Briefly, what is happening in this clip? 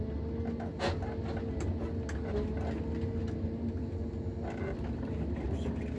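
John Deere 1210G forwarder running steadily with a held hydraulic whine, heard inside the cab while the crane works the logs. Scattered knocks and clunks come through.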